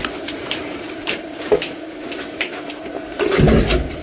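Handling noise from plastic refrigerator shelf parts being moved about: scattered light clicks and taps, then a heavier bump and rustle about three and a half seconds in.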